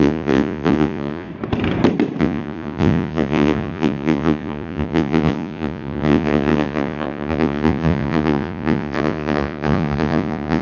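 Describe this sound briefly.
Aerial fireworks display, shells bursting overhead one after another.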